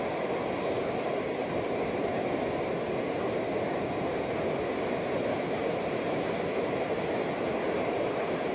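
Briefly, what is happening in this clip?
Ocean surf: small waves breaking and washing up a flat sandy beach, heard as a steady rushing.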